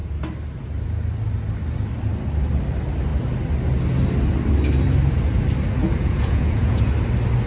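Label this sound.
truck engine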